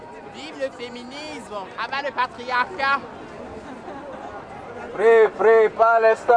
Soundscapes > Urban
Manifestation in Brussels / A bat paul kagame
13 th of February 2025, Brussels : national manifestation / demonstration for public services and purchasing power 13 février 2025, Bruxelles : manifestation / grève nationale pour les services publics et le pouvoir d'achat Recorded with Microphone = Sanken CMS-50 (MS) decoded in STEREO Recorder = Sound Devices MixPre 3 I REF = 25_02_13_12_46